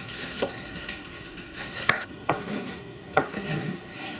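Chef's knife chopping onion on a wooden cutting board: about five sharp knocks at an uneven pace, the loudest about two seconds in.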